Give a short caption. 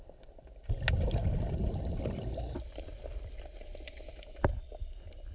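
Scuba regulator breathing heard underwater. Short hissing inhales alternate with longer bubbling rumbles of exhaled air, about four breaths in all.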